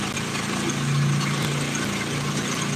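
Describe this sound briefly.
Engine on a bowfishing boat running steadily: a low, even hum that wavers slightly.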